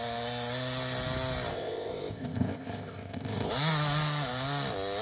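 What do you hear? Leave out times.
Two-stroke chainsaw at full throttle cutting wood, its engine pitch wavering up and down as the chain bites and frees.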